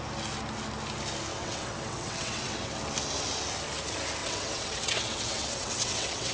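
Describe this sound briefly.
Nylon strap rustling and scraping as it is pulled across the boat's hull and bunched up by hand.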